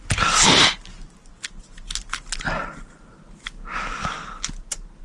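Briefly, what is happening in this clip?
Gloved hands handling a small heater remote control: scattered clicks and soft taps, with several short breaths close to the microphone.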